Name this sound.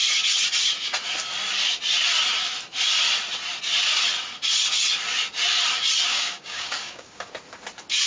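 machine assembly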